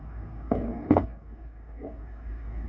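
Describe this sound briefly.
USB plugs and a plastic USB tester being handled and plugged in.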